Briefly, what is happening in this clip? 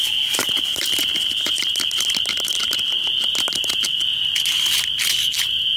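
Crickets chirping in a steady, high-pitched chorus, with scattered light clicks and crinkles from aluminum foil being handled close by.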